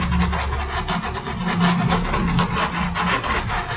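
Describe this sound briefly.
A small stiff-bristled paintbrush scrubbing paint in small circles on a cotton tea towel: a faint, scratchy rubbing of many quick strokes.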